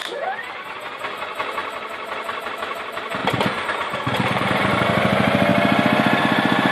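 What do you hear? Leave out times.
EZGO golf cart's Kawasaki FE400 13 hp single-cylinder four-stroke engine being cranked by its belt-driven starter-generator with a rising whine.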